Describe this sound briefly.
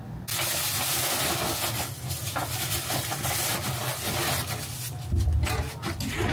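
Thin clear plastic rubbish bag crinkling and rustling as it is handled and tied shut.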